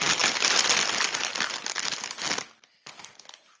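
Plastic chip bag crinkled and rustled close to the microphone for about two and a half seconds, then rustled again more briefly and quietly, heard unfiltered with the call's noise suppression switched off.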